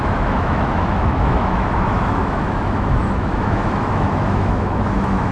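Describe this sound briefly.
Steady street traffic: cars and other vehicles passing on a multi-lane city road, a continuous rumbling wash of tyre and engine noise.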